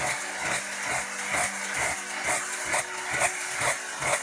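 Electric drill spinning a steel rod in its chuck while a hand-held blade is pressed against the rod and worked back and forth, cutting into the metal. There is a steady motor hum with rhythmic scraping strokes, about two or three a second.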